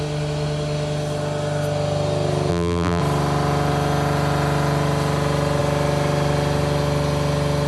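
12-volt Rainman desalinator's pump and motor running with a steady hum, loaded up as the high-pressure valve is slowly turned up. About two to three seconds in, its tones shift and it grows slightly louder as the pressure rises.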